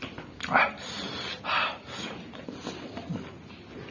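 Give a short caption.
Close-up eating sounds: chewing and mouth smacks on smoked pork intestine, with occasional short clinks of a spoon or fingers against a plate, coming in scattered, irregular bursts.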